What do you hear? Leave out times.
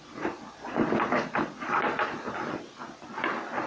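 A sports bag being handled on a table.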